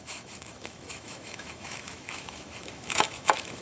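Knife cutting through a crisp baked phyllo (galash) pie, the flaky pastry layers crackling irregularly, with a few sharper clicks near the end.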